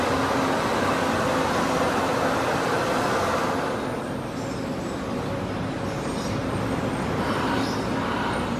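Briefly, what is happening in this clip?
Diesel engines of heavy earthmoving machines (a tracked dozer, an excavator and a wheel loader) running steadily under load with a constant low drone.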